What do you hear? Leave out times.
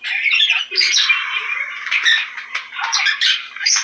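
Small caged pet parrots chirping and squawking.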